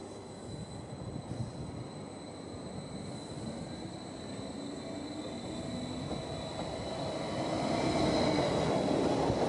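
Train running on the station tracks: a rumble of wheels on rail with a steady high whine over it. It grows louder over the last few seconds as the train comes close, then stops suddenly near the end.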